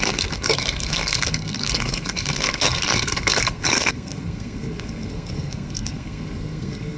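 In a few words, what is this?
plastic packaging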